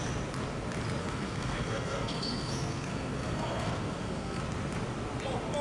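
Several basketballs being dribbled at once on a hardwood gym floor: a busy, irregular patter of overlapping bounces.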